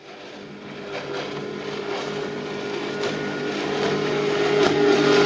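Mariner 115 hp outboard motor on a 16-foot speedboat running flat out at a steady pitch, growing steadily louder as the boat approaches and passes close by.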